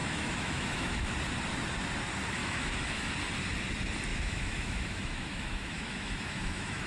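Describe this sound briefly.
Small surf breaking and washing up a sandy beach.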